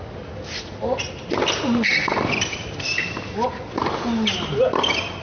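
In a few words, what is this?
tennis ball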